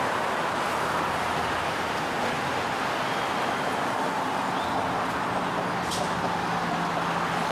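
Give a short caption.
Steady road noise of a large pack of road bicycles rolling by, a continuous hiss of tyres and freewheels with no single sound standing out.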